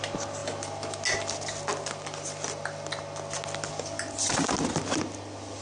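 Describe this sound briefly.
Handling noise of a handheld phone being moved about: scattered clicks and knocks.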